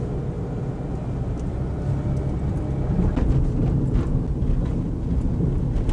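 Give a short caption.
A car driving, with a steady low engine and road rumble heard from inside the cabin.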